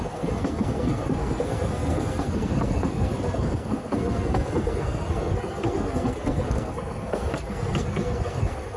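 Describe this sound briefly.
Narrow-gauge train running steadily: a continuous rumble with many rapid clicks and knocks from the wheels on the track.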